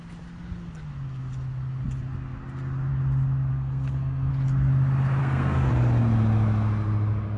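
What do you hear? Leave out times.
A motor vehicle's engine running nearby.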